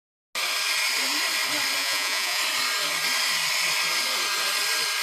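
Electric sheep-shearing handpiece running steadily with a high buzzing whine as it clips a sheep's fleece. It starts about half a second in.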